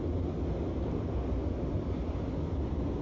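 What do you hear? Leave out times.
Steady rush of water at a spillway, with wind rumbling on the microphone.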